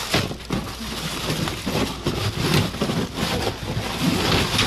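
Plastic wrapping crinkling and rustling as bagged embroidery hoops are handled and stacked out of a cardboard box, with a few light knocks and clicks scattered through it and a cluster near the end.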